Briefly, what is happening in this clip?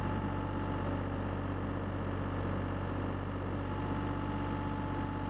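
Takeuchi compact excavator's diesel engine running, uneven as the machine works.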